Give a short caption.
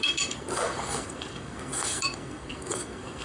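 Noodles being slurped from a bowl in about four short sucking rushes, with light clicks of chopsticks against the bowl in between.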